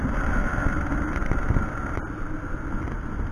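Two-stroke 50 cc engine of a 1992 Aprilia Classic 50 Custom moped running steadily at cruising speed, mixed with wind rushing over the microphone.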